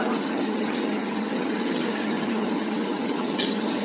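A steady motor drone with a constant low hum that holds an even level throughout, with a faint voice at the very start.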